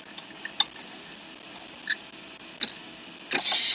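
A few scattered light metallic clicks, then a short scratching rasp near the end, as a door lock is worked at by hand.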